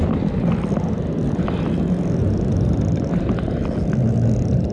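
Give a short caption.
Steady low rushing of wind and river water on a body-worn microphone, with scattered sharp clicks and knocks from handling a spinning rod and reel.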